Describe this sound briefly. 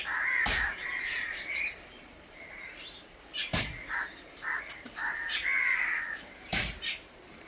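Crows cawing over and over, with a few sharp clicks.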